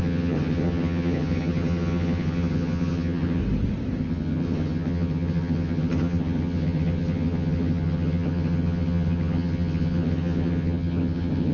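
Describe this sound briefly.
Pick-up dump truck's engine running and tyre and road noise while driving, heard from inside the cab; the engine note shifts in pitch now and then.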